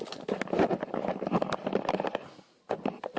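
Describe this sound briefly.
A Hoover Dynamic Next washing machine scraping and knocking as it is shoved across the floor into a tight gap under the worktop.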